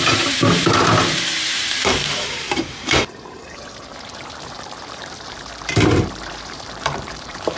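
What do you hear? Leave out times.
Chicken pieces and chopped onion, celery and peppers sizzling in a frying pan as they are stirred with a wooden spoon, with clicks of the spoon scraping the pan.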